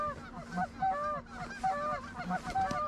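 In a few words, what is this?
geese and shotguns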